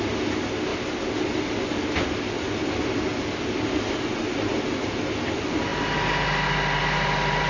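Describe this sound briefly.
Combine running as it harvests corn: a steady, dense rumble of engine and threshing machinery.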